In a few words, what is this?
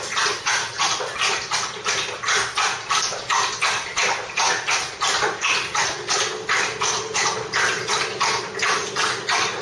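dog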